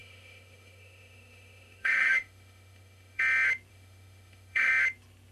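NOAA Weather Radio end-of-message data bursts from a Midland weather alert radio's speaker: three short, identical buzzy screeches about a second and a half apart, the EAS/SAME end-of-message code that closes the severe thunderstorm warning broadcast.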